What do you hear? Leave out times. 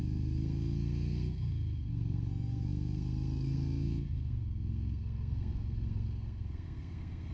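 2015 Indian Chief Vintage's Thunder Stroke 111 V-twin, through Rush Racing slip-on mufflers with 3.0" baffles, accelerating through the gears. The note climbs and drops back at each of several upshifts.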